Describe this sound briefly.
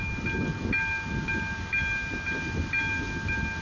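Railway level-crossing warning bell ringing in a steady, regular repeated ding while the crossing is activated ahead of an approaching train.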